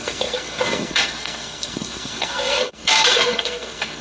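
Slotted wooden spatula stirring fried potato pieces in a nonstick pan, with light scrapes and taps and a faint sizzle now that the heat is off. About three seconds in the sound breaks off abruptly, followed by a brief louder noise, and another comes at the very end.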